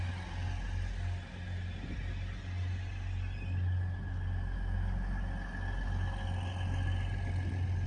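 Grand Central Class 180 diesel multiple unit's underfloor diesel engines running with a steady low hum as the train moves slowly along the platform. A faint high tone is held through the middle.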